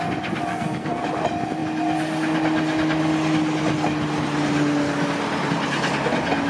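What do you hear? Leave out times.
C12-class steam tank locomotive working a train, its exhaust beating in rapid, even chuffs.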